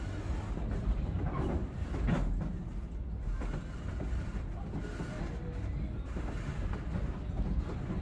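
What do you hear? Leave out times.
Steady rumble and clickety-clack of a passenger train's wheels on the rails, heard from an open-air coach in motion.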